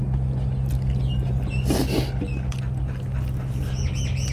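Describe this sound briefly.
Birds calling.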